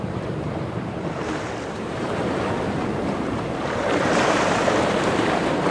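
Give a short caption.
Powerboat engines droning at a steady pitch, with waves breaking and wind buffeting the microphone.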